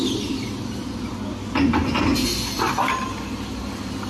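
Paper rewinding machine's drive dying away with a falling whine, then a few sharp metallic clanks and knocks, about one and a half and two and a half seconds in, with a short hiss between them, as the finished paper-towel log is released from the winding rollers onto the table.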